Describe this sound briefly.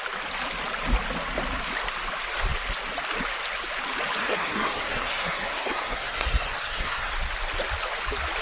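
Shallow river running steadily, an even rush of water.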